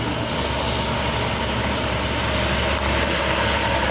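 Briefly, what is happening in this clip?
International 4300 water truck's MaxxForce DT diesel engine running steadily in low gear with the PTO water pump engaged, its front spray heads hissing water onto the ground.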